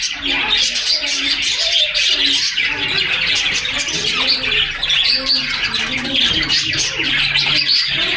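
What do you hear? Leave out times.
A group of caged canaries chirping and twittering over one another in a dense, unbroken chorus.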